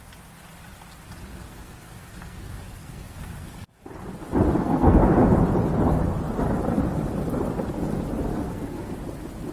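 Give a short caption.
Steady rain falling.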